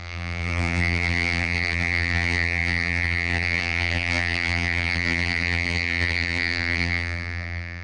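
A Tokaido Shinkansen N700-series train passing at high speed without stopping: a steady rushing roar with a strong hiss. It builds over about a second, holds for about six seconds, then fades away.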